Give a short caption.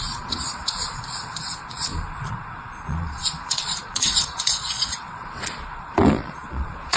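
Small knife scraping dry, crumbly starch mixture packed in a plastic mould, a quick run of gritty scratches.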